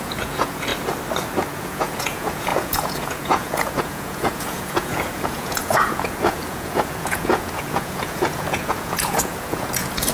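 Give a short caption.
Close-up chewing of pan-fried Korean zucchini (aehobak-jeon).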